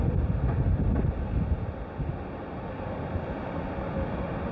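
Steady jet-engine noise from aircraft taxiing on the apron, with a faint steady whine. Wind buffets the microphone with gusty low rumbles for about the first second and a half.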